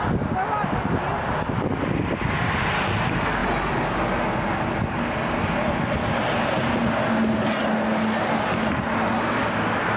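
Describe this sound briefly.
Steady rumble of a container freight train moving slowly through a rail yard behind a Class 66 diesel locomotive.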